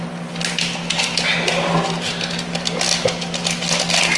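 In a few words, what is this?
coffee making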